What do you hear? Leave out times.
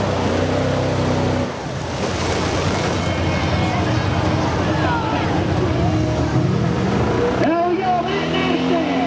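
Engines of off-road trucks revving hard as they push through a deep mud pit, the pitch rising and falling with the throttle.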